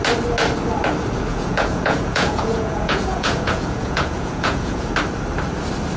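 Chalk writing on a blackboard: an irregular run of sharp taps and short scrapes as the chalk strikes and strokes the board.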